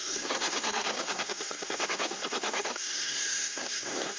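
Electric angle grinder with a foam polishing pad, spinning up with a rising whine, then running steadily while it buffs the wooden handle of a kitchen knife. The sound cuts off abruptly near the end.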